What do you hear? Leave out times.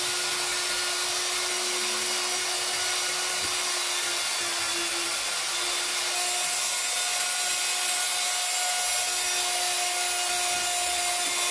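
Electric plunge router switched on and spinning up.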